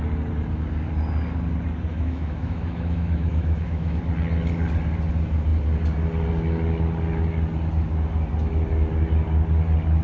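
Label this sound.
engine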